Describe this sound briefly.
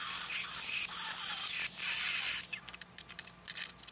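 Angle grinder with a thin cutoff wheel cutting through steel plate, a steady high hiss.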